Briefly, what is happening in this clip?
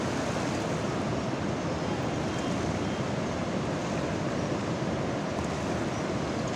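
Steady rushing of the fast, muddy Swat River in flash flood: a dense, unbroken wash of turbulent floodwater.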